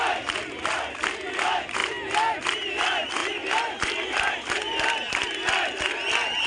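A large crowd chanting slogans in unison, with clapping in a steady beat of about three claps a second.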